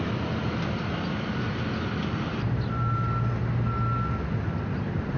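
Vehicle backup alarm beeping twice about two and a half seconds in, each beep about half a second long, with a fainter third beep after, while a low engine hum swells beneath them. Steady outdoor machinery and traffic noise underneath throughout.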